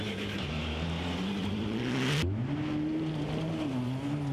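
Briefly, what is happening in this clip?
Rally cars driven hard on gravel stages, one after another. Their engines rev up and drop repeatedly through gear changes and corners as they pass, with tyre and gravel noise. The sound cuts abruptly from one car to the next several times.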